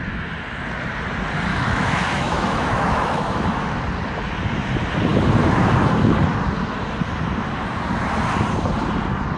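Road traffic on a bridge: a steady rush of tyre and engine noise that swells several times as cars go by.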